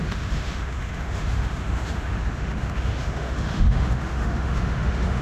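Small waves lapping at a muddy lakeshore, a steady watery wash, with a low rumble of wind on the microphone and a single dull thump about four seconds in.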